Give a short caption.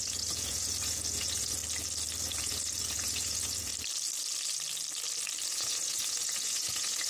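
Chicken tikki patties shallow-frying in oil in a stainless steel pan, a steady sizzle.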